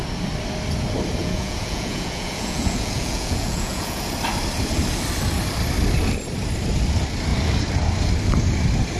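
Tram and street traffic rumbling past at a tram stop. A Konstal 105Na tram runs by close, and the rumble is loudest in the second half.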